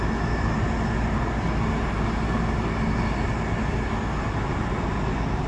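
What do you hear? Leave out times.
Nuremberg U-Bahn DT3 train running through a tunnel, heard from inside: a steady, loud rumble of wheels on rails.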